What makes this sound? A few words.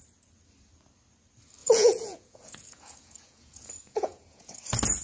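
baby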